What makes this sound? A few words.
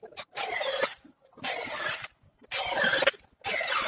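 electric drill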